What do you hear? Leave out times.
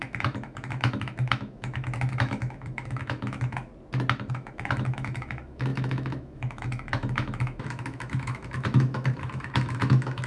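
Fast typing on an Akko 5075S mechanical keyboard: a dense, continuous stream of keystrokes, with a low steady hum underneath.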